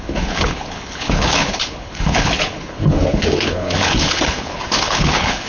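Pigeons cooing, with scattered knocks and scuffs and a short rushing noise near the end.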